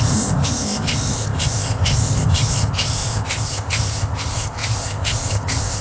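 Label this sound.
spray can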